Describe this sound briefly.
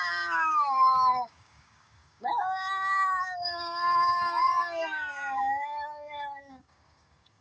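Domestic cat yowling in long, drawn-out caterwauls of the kind cats make when squaring off to fight.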